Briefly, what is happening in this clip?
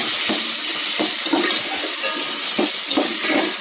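Tomatoes, shallots and garlic sizzling steadily as they fry in oil in a stainless steel pot, sautéing down with salt, while a metal ladle stirs them with frequent scrapes and clicks against the pot.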